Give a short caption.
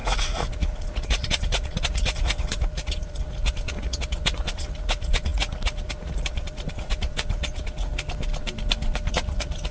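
A person eating close to the microphone: chewing.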